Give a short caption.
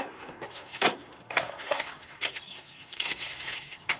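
Thin titanium panels of a Pomoly T1 Mini folding wood stove clinking and rattling as they are unfolded and slotted together: a run of irregular light metallic clicks and clatters.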